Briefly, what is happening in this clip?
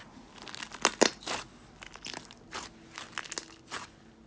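Thick slime being squeezed and pressed by hand, giving scattered crackly pops and clicks.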